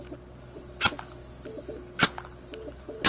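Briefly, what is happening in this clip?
Oil match (permanent match) struck again and again against the flint striker on its metal case.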